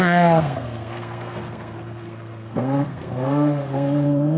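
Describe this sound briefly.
BMW 318ti rally car's four-cylinder engine revving hard on a gravel stage, pitch climbing and dropping with each gear change.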